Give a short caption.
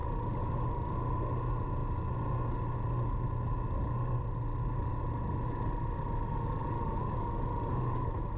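Motorcycle engine running at an even, steady pace, heard from the rider's seat on a rough dirt road: a low drone and a steady whine that wavers slightly in pitch, over constant road noise.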